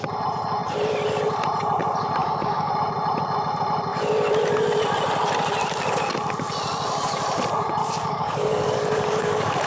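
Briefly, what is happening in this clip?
Small electric motors and gearbox of a Huina radio-controlled dump truck whining as the tipper bed is raised.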